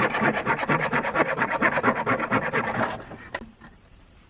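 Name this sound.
wood rasping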